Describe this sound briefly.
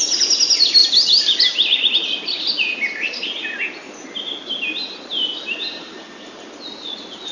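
Birds chirping and singing, many quick high calls overlapping almost without a break.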